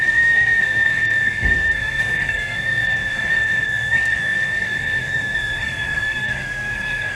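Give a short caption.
Teapot whistling at the boil.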